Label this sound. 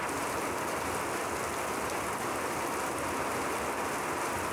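rain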